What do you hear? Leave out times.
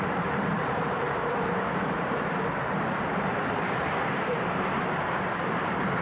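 Long intermodal freight train rolling past at steady speed: a continuous rumble of wagon wheels on the rails, mixed with road traffic.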